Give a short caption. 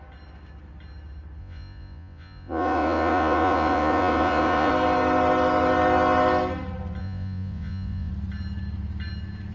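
Diesel locomotive air horn sounding several tones at once, in a series of blasts.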